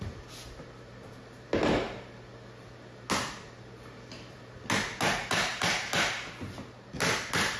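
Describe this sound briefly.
Hammer tapping a vinyl plank into place to lock its joint, in runs of quick light blows, up to about eight in a row, with short pauses between runs.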